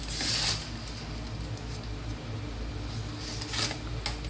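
Handling noise from drafting on a paper pattern: a brief scratchy rustle of paper about half a second in, then three light clicks near the end, as of a pencil or ruler set down.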